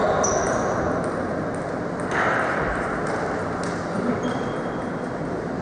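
Table tennis balls ticking on tables and bats: a scatter of light, pinging clicks, several a second at first and thinning out, with a fuller knock about two and a half seconds in.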